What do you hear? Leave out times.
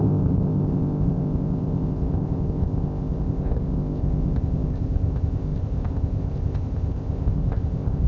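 Škoda Superb II 3.6 V6 heard from inside the cabin while driving: a steady engine and tyre rumble.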